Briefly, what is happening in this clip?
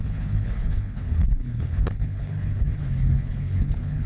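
Jet ski engine running fast.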